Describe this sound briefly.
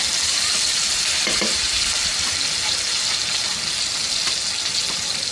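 Grated garlic and ginger sizzling in hot oil in a metal karai (wok) while being stirred, a steady frying hiss.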